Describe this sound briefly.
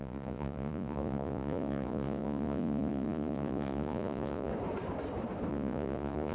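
Vale of Rheidol narrow-gauge steam locomotive getting under way with a quick rhythm of exhaust beats.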